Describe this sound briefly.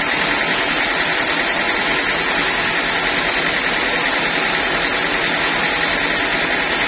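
Band sawmill running steadily as its blade saws lengthwise through a teak log, a loud, even machine noise with a steady whine from the blade.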